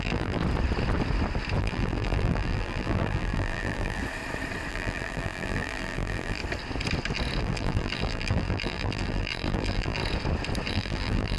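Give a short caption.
Wind rumbling on the microphone of a camera mounted on a road bicycle at racing speed, over tyre and road noise, with rapid small rattles and clicks from the bike on the road surface.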